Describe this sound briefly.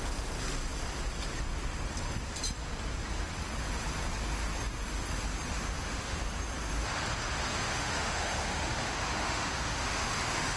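City traffic noise heard from a moving bicycle, with a steady low rumble of wind on the microphone.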